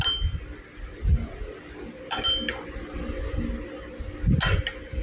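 A metal spoon clinking against a bowl while mixing sauce into rice: one clink about a quarter-second in, three quick ones a little after two seconds, and two more near the end.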